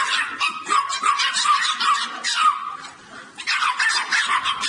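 Puppy yelping and whining, a quick run of short high yips that drop in pitch, with a brief lull about three seconds in.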